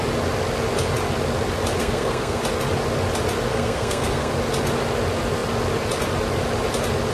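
Steady hiss with a faint low hum and scattered faint, very high-pitched ticks at irregular intervals: room tone.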